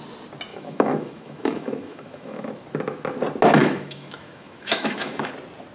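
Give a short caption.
Hand-tool work inside a generator frame: pliers ratcheting a nylon hose clamp tight on a fuel hose, heard as irregular small clicks and knocks.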